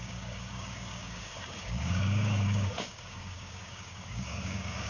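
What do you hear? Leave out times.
K5 Blazer's 6.2-litre V8 diesel engine working the truck through deep mud.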